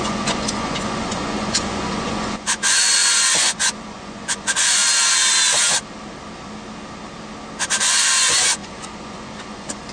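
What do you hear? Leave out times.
Metal parts and tools clicking and clattering on a workbench.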